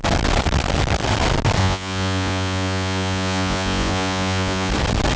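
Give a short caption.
FPV quadcopter's electric motors and propellers buzzing under changing throttle, with hiss.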